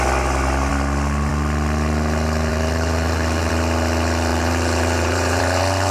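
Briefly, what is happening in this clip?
2007 Dodge Ram 2500's 5.9-litre Cummins inline-six turbodiesel, straight-piped with a 2nd-gen exhaust manifold, idling and revved.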